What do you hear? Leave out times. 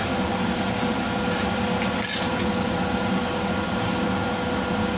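Steady mechanical hum with a constant tone, like a small fan or motor running.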